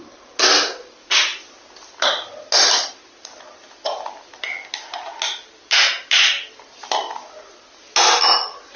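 A metal spoon scraping and clinking against a pot and a silicone spatula while cream cheese is scooped into shredded chicken filling. About ten short scrapes and clinks come at irregular intervals, the loudest pair near the end.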